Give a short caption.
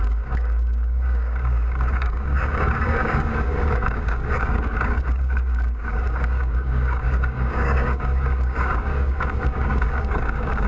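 ATV engine running steadily under way on a gravel trail, heard from a camera mounted on the machine's front rack, with a heavy low rumble.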